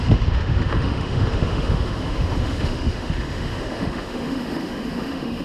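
Mountain bike riding over a rough track: tyres and frame rattling, with wind buffeting the microphone. It grows steadily quieter.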